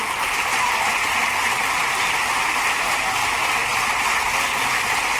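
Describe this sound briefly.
A large audience applauding.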